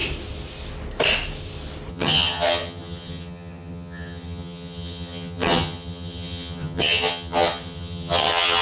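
Scattered knocks and thumps of a person moving about on a hardwood floor, with a longer scuffing swish about eight seconds in as paper sheets slide across the boards.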